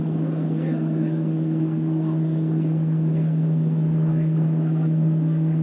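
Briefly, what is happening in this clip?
Steady drone of the King Air B200's twin Pratt & Whitney PT6A turboprop engines and propellers heard inside the cockpit during the climb after takeoff.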